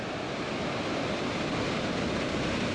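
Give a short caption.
Sea surf surging and breaking against black lava rocks.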